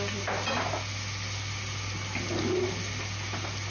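Chopped onions frying gently in oil in a stainless steel pot, a faint sizzle over a steady low hum, with a couple of short clicks about half a second in.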